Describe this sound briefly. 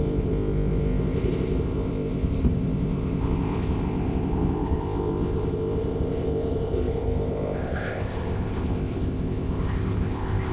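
BMW S1000RR's inline-four engine pulling in one gear as the bike speeds up, its pitch rising slowly, with wind rush on the microphone.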